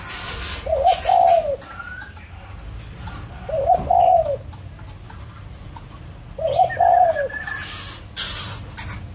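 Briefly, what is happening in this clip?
A dove cooing.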